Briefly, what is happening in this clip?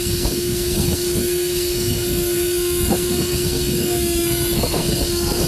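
Random orbital sander running against a fibreglass boat hull, sanding the gel coat with a 2000-grit Abralon pad.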